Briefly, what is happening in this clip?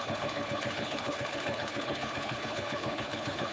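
bernette London 5 electric sewing machine sewing a straight stitch through fabric.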